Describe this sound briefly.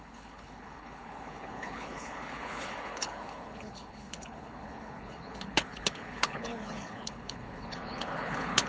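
Road traffic passing outside, heard from inside a parked van's cabin.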